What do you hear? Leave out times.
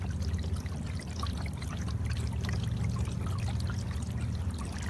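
Water trickling and lapping against a canoe's hull as it glides, over a steady low rumble.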